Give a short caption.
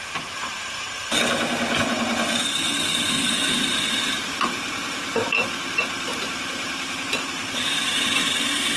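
Wood lathe running at slow speed while a drill bit in the tailstock chuck bores through a small wooden bead, in two long spells of drilling with a few sharp knocks between.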